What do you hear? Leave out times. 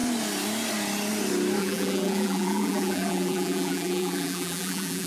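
Off-road 4x4's engine revving hard under load on a steep climb.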